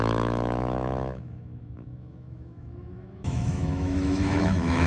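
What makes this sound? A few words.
motorcycle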